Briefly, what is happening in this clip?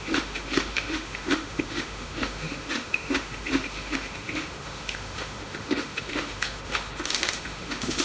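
Close-miked chewing and biting of French fries, with crunches and mouth clicks.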